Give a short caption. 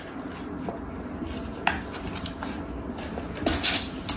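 Kittens playing at a sisal-rope scratching post in a wire pen: a few sharp clinks and knocks.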